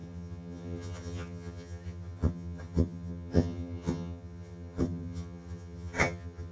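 Paper collage pieces rustling under the hands, then a glue stick knocking and rubbing against paper on a wooden tabletop: about six sharp knocks in the second half, the loudest near the end.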